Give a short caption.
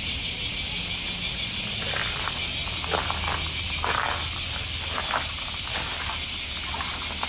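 A steady chorus of summer cicadas buzzing in a high, fast-pulsing drone, with a low steady hum underneath.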